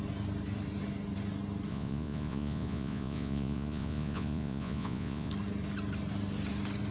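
Steady low mechanical hum of a running motor, with a few faint short high ticks around the middle.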